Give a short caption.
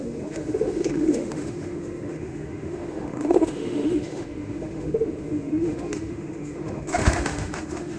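A flock of domestic pigeons cooing continuously, many calls overlapping.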